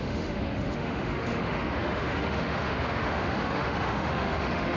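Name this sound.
waterfall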